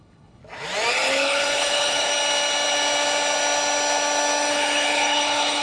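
Electric air pump switched on about half a second in, its motor winding up to speed and then running steadily as it inflates an inflatable kayak through its valve.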